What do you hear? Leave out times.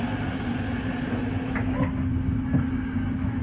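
Passenger train running, heard from inside the carriage: a steady rolling rumble and hiss with a constant low hum.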